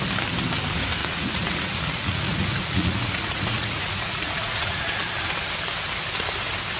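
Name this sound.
ambient noise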